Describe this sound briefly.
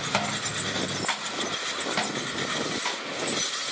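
Diesel engines of heavy earthmoving machinery running steadily as they work, with a few brief knocks.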